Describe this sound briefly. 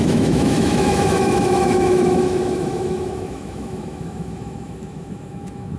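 A regional passenger train.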